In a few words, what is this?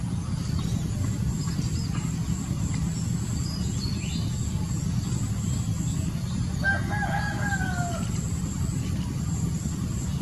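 rooster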